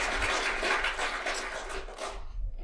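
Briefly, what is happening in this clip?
Audience applauding.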